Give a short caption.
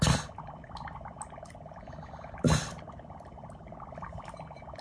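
Dry ice fizzing and bubbling steadily in a bowl of water.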